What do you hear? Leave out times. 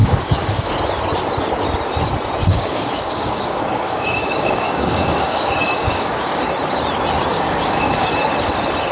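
Small songbirds chirping and twittering steadily over a faint outdoor background.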